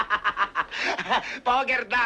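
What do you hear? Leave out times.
Human laughter: several long bouts of rapid, repeated snickering and chuckling, with voice sounds in between.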